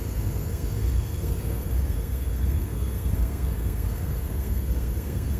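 Freight train of covered hopper and tank cars rolling past, its wheels on the rails making a steady low rumble.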